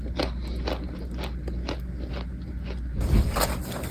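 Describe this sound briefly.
Crisp crunching of powdery cornstarch chunks being bitten and chewed, in runs of short strokes.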